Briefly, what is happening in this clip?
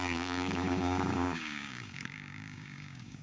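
Motocross dirt bike engine revving hard and backing off, again and again, as it is ridden through jumps and corners. The pitch climbs and drops many times.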